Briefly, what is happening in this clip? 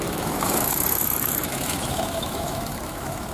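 Outdoor background noise: a steady low rumble.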